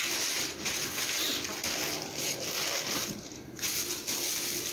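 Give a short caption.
Paper kites rustling and crinkling as they are picked up and handled, in several short soft bursts.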